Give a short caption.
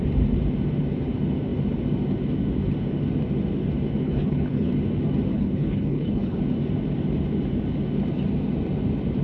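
Inside the cabin of a Boeing 737-500, its CFM56 engines run with a steady drone over a low rumble, holding the same level throughout.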